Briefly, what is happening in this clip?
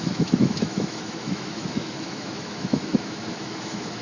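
Steady mechanical hum and rushing air, heard from inside a waiting car at a car wash entrance.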